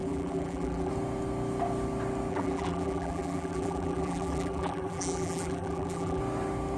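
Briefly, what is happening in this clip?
Steel hoop rotisserie being rolled over by hand on its rollers with an Alfa Romeo Spider body shell in it: scattered sharp metal clanks and knocks, about a dozen.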